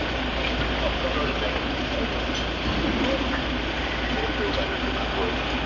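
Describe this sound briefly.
A car engine idling with a steady low hum under the murmur of a crowd's voices.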